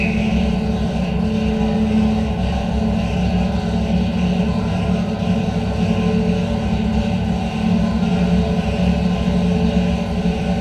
contact mic on Metro entry railing, Istanbul
escalators provide a constant drone that resonates in a railing at the entry to the Metro